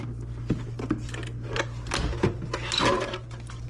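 Cardboard and plastic packaging being handled as a bow sight is unboxed: scattered taps, clicks and light scrapes, over a steady low hum.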